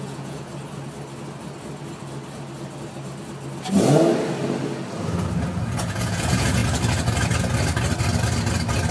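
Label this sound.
car exhaust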